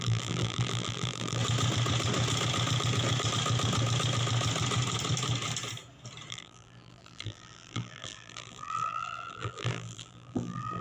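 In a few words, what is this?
sewing machine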